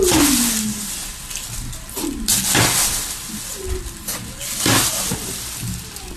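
Spoonfuls of sugar poured into a bowl of whipped egg batter: faint rustling pours with a few light knocks of the spoon.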